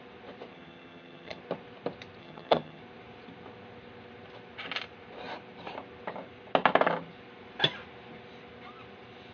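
Hands handling the sheet-metal case of an amplifier: scattered sharp metallic clicks and taps, with a short rattling clatter about seven seconds in.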